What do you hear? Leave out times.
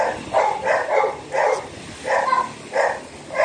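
A dog barking repeatedly in short barks, some in quick pairs, with brief pauses between them.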